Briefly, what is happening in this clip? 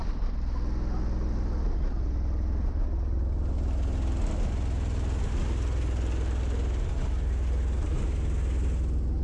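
Van's bank of eight Otis Designs 15-inch subwoofers playing a steady, very deep subsonic bass at full power for a sound-pressure score run, heard from outside the vehicle.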